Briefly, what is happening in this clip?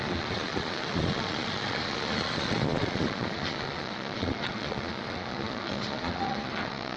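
Heavy construction machinery running: a steady engine hum under rough, continuous mechanical noise, with a few sharp knocks.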